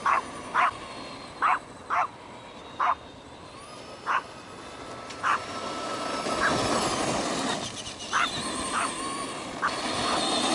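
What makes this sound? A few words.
dog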